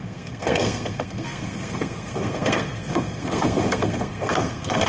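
Plastic front bumper cover of a Chrysler 300 being handled and pushed into place against the car's front end. There is a sharp knock about a second in, lighter knocks in the middle, and a quick cluster of knocks near the end.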